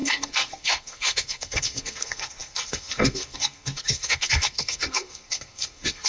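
Gloved hands kneading soft yeasted dough in a glass bowl: an irregular run of short sticky squelches and clicks, with louder slaps at the start and about three seconds in, stopping shortly before the end.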